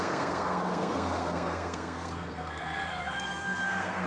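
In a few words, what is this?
rooster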